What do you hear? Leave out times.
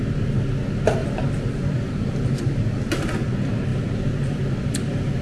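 A steady low rumble of background noise, with a few faint clicks.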